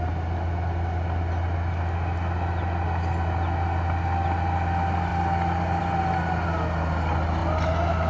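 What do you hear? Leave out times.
Small crawler bulldozer's diesel engine running steadily under load, with a wavering whine above the low engine hum, growing gradually louder as the dozer comes closer. A few faint clicks.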